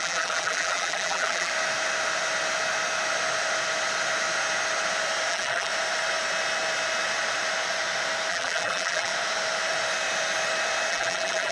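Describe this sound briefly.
Heat embossing tool blowing hot air steadily, with a constant whine over the fan hiss, as it melts black embossing powder.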